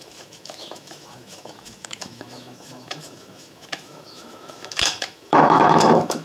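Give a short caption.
A Phillips PH2 screwdriver turning out the screws of a plastic site plug cover: scattered small clicks and ticks of the bit and plastic.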